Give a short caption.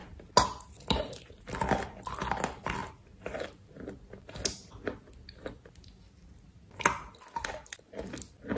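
A person biting and chewing paste-coated chalk: an irregular run of sharp crunches and chewing.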